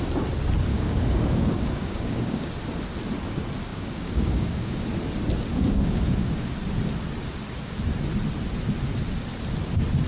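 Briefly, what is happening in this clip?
Steady pouring rain with rolling thunder.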